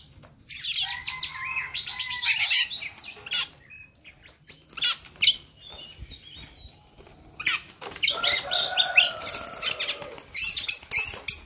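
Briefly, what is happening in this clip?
A songbird's female calls: many quick high chirps with a few longer, lower calls at intervals.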